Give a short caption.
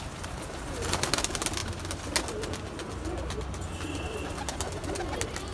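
Domestic pigeons cooing continuously.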